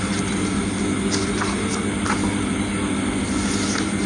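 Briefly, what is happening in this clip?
A steady low machine drone with a few faint, scattered ticks.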